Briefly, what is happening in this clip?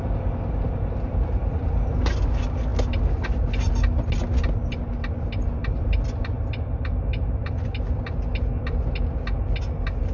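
Semi-truck driving, its diesel engine running under a steady low road rumble.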